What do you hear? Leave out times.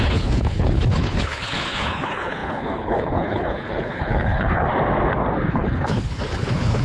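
Wind buffeting the microphone of a rig-mounted action camera, over water rushing and splashing against a windsurf board sailing fast through chop in a 15–20 knot wind.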